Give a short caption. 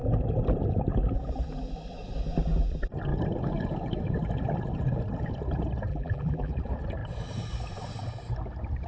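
Underwater sound of scuba diving: a steady low gurgling rumble of water against the camera, broken by a few rushing bursts of a diver's exhaled bubbles from the regulator.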